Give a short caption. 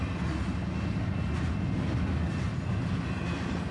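CN double-stack intermodal freight train rolling past, its well cars making a steady rumble with clickety-clack of wheels over the rails.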